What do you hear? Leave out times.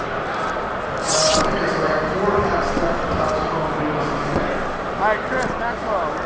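Continuous background crowd chatter.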